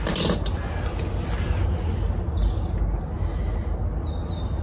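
A brief clatter just after the start, then a single bird call gliding down in pitch about three seconds in, over a steady low rumble.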